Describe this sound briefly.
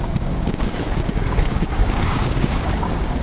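Fishing boat's engine running steadily, under wind on the microphone and the wash of choppy water.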